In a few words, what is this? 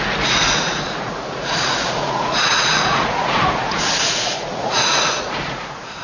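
breathing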